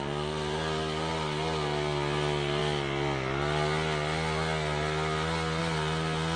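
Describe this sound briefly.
Small motorcycle engine running hard at high revs while hauling two heavy logs up a dirt track.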